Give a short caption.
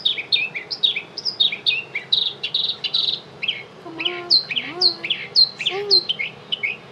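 Recorded songbird chirps played back near the caged budgies.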